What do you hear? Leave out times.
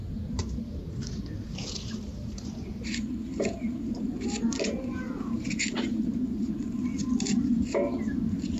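Kitchen food-preparation sounds: irregular light clicks, taps and short scraping or cutting noises from utensils handling food, over a low steady room hum.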